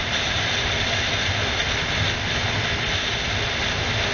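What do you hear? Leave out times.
Motorcycle cruising at steady freeway speed: a constant rush of wind over the microphone mixed with the engine's drone and tyre noise, without change in pace.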